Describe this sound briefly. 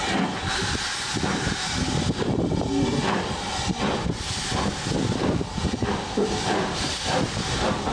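Steam-hauled train pulling away: steady hiss of steam with repeated sharp knocks from the locomotive and wheels on the track, heard from an open carriage window.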